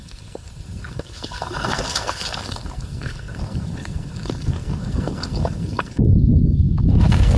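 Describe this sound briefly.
Water splashing and sloshing around a float tube as a hooked black bass fights at the surface.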